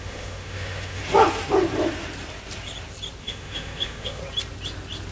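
Three short low calls about one and a half seconds in, then a small bird repeating one high chirp about four times a second for nearly three seconds.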